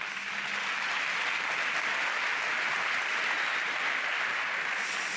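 Large audience applauding. The clapping comes in just after the start, holds steady, and eases slightly near the end.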